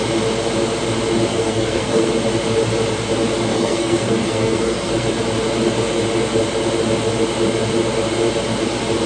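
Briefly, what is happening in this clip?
Hot air rework station blowing a steady whir at low airflow while it heats a capacitor to reflow its solder.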